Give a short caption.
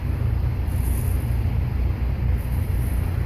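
Friodur 6/8" straight razor scraping through lathered stubble on the neck in short, crisp strokes that come in clusters. A steady low rumble runs underneath and is louder than the razor.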